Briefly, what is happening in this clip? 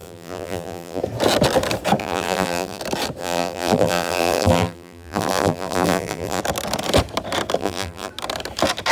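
A cardboard Funko Pop box being opened by hand and its clear plastic insert pulled out: irregular scraping and rustling with many sharp clicks.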